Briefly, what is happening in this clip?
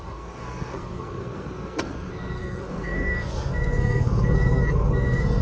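A Toyota car's reverse-gear warning beeping inside the cabin.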